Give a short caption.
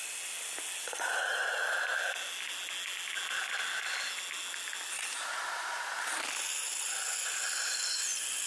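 Soft breathing close to the microphone over a faint steady hiss.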